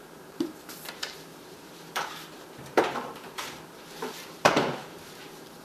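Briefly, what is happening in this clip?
Cardboard boxes being handled and opened on a table: irregular knocks, rustles and scrapes of cardboard and packaging.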